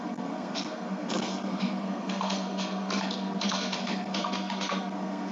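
Typing on a computer keyboard: a short run of keystrokes through the middle, over a steady low hum.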